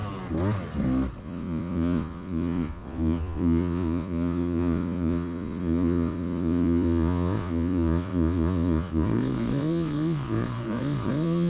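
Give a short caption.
Enduro dirt bike engine being ridden over rough ground, revving up and falling back again and again in short throttle bursts.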